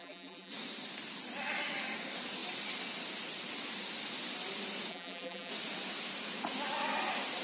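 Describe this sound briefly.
Outdoor garden ambience.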